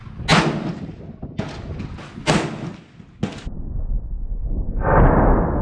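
Rifle shots at an outdoor range: two loud, sharp cracks about two seconds apart, with several fainter shots around them. From about four and a half seconds in, a loud rush of wind buffets the microphone.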